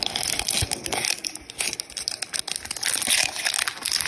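Foil wrapper of a Pokémon XY Evolutions booster pack crinkling and rustling as it is handled and the cards are slid out of it, in short bursts about a second in and again around three seconds in.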